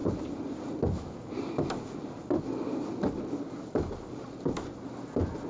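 Footsteps climbing wooden stairs: about ten even thuds on the timber treads, roughly one every three quarters of a second.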